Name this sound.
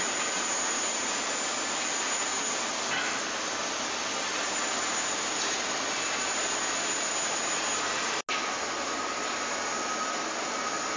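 machine noise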